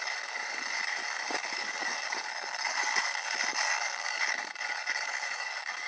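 Electric motor and propeller of a Tech One Mercury EPO foam RC plane in flight: a steady buzzing whine of several held tones under gusty noise.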